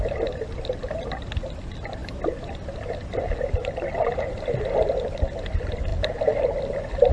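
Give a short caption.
Underwater water sounds: continuous gurgling and sloshing over a low rumble, with scattered faint clicks.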